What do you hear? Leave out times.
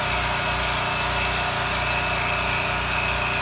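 A portable generator's engine runs steadily throughout.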